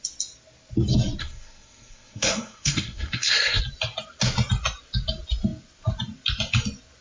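Typing on a computer keyboard: a run of quick, irregular key clicks, with a louder burst about a second in and another near the end.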